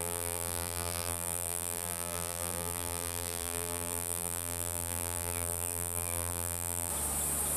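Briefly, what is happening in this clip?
Steady, high-pitched chorus of insects such as crickets, trilling without a break, with a faint low hum underneath.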